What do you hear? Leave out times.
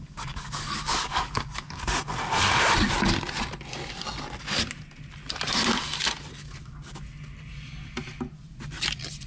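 Hands handling a fabric-covered headset carry case in a cardboard box: irregular scraping and rubbing of cloth against cardboard, with a few sharp knocks.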